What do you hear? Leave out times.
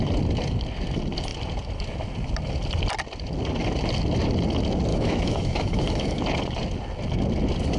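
Downhill mountain bike running fast over a dirt and rock trail, heard from a helmet camera: wind buffeting the microphone and tyres rumbling over the ground, rising and easing with the terrain, with a few sharp knocks from the bike over bumps.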